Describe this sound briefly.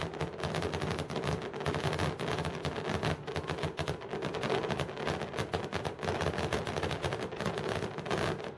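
Fireworks finale barrage: aerial shells bursting in rapid, continuous succession, the bangs overlapping with no pause.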